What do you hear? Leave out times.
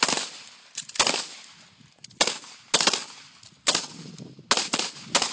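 Rapid pistol fire from a firing line.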